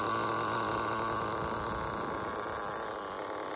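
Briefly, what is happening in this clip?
Nitro engine of a Losi 8ight 1/8-scale RC truggy running.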